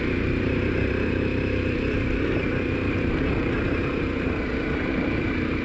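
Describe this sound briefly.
Adventure motorcycle engine running under way, heard from the rider's own bike.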